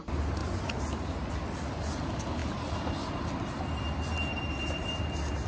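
Outdoor rumble: a loud, uneven low rumble with hiss, with a faint thin high tone from about two and a half seconds in.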